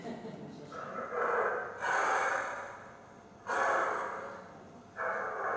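A recorded animal call played through loudspeakers: about four breathy bursts without a clear pitch, each lasting about a second, with short gaps between them.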